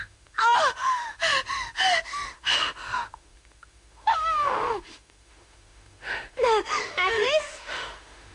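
A woman in labour gasping and crying out in pain: a quick run of short gasps, then one longer cry falling in pitch about four seconds in, and more gasps near the end.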